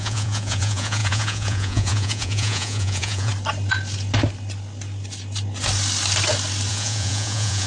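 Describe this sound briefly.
Buttered roti cooking in a hot nonstick frying pan.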